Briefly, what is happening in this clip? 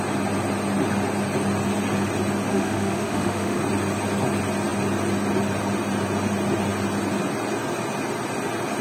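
Zanussi front-loading washing machine humming steadily with a strong low tone while the drum stands still. This is typical of the drain pump running.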